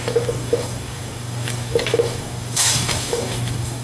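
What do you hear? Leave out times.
Spatula scraping a thick, moist coconut filling out of a food processor bowl onto a cake, with soft scrapes, squishes and light clicks of the spatula against the bowl.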